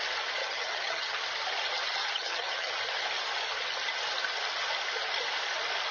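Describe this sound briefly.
Waterfall: falling water rushing steadily in an even, unchanging hiss, with little deep rumble.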